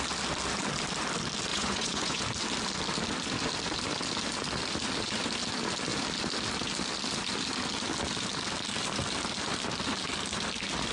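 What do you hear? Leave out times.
Heavy rain falling steadily, a dense, even patter of drops on wet paving and foliage.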